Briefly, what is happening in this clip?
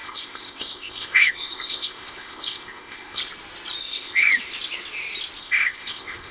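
A mix of wild birds calling after a brief silence.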